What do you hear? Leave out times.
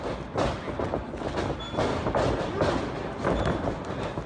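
Wrestlers running across a wrestling ring and taking bumps: a steady run of thuds from feet and bodies hitting the ring's canvas-covered boards.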